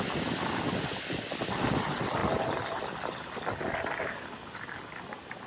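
Water rushing and splashing in a steady stream, growing somewhat fainter in the second half.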